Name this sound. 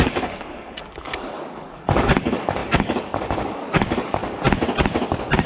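pistol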